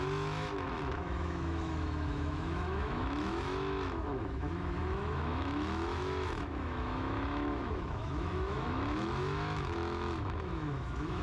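Car engine revving hard and dropping back again and again during a burnout, about one rev every two seconds, over a steady rushing noise.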